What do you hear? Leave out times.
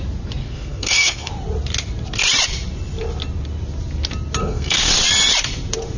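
Cordless ATVERCE power driver spinning a bit in short bursts, loosening the retaining screws that hold the front brake disc to the wheel hub. Two brief bursts come early.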